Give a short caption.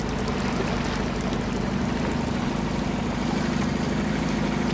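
Boat motor running steadily, a low even hum, with water splashing and trickling alongside.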